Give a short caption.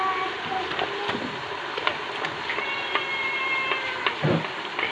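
Chicken pieces sizzling steadily as they fry in oil in a pot.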